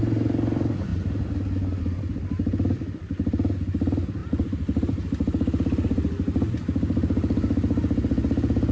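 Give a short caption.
Kawasaki D-Tracker 250's single-cylinder four-stroke engine running at low road speed, with small changes of throttle.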